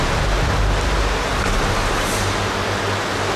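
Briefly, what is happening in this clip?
Fast river rapids rushing steadily, with a deep rumble underneath. A few faint clicks come through.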